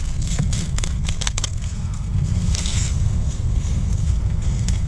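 Pickaroon prying and scraping dry bark and debris off an infested tree trunk, giving many sharp crackles and snaps. A steady low rumble of wind on the microphone runs underneath.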